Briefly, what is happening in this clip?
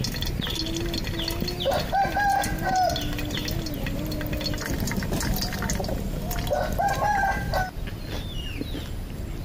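Chickens clucking and calling.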